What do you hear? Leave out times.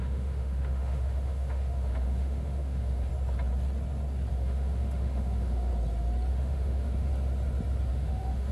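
Bulldozer's diesel engine running steadily, a deep even drone.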